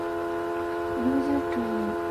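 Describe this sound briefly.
A loud, steady hum made of several constant tones held together like a chord.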